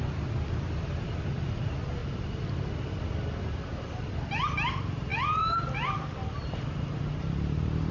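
Steady low engine rumble of passing motorcycles and a large airport fire-rescue truck, growing a little louder near the end. About halfway through, a quick series of short rising chirps.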